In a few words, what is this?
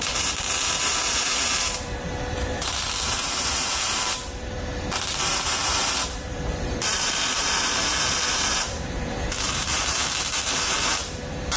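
welder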